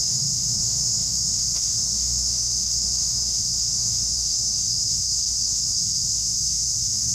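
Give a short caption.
Steady, high-pitched drone of an insect chorus, with stretches of fast, even pulsing over it at times, and a low rumble underneath.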